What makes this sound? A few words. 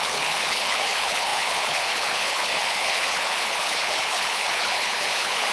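applause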